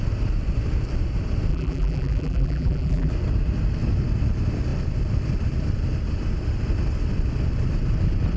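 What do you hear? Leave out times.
Wind rushing over the action camera's microphone on a moving motorcycle, a steady low rumble with the Honda CB500X's engine and road noise underneath.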